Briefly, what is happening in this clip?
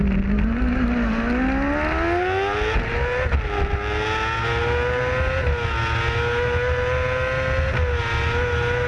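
Racing sidecar outfit's engine at full race pace.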